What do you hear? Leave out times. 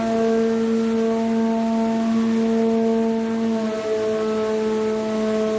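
High-speed five-ply corrugated paperboard production line running: a loud, steady machine hum with one strong low tone and its overtones.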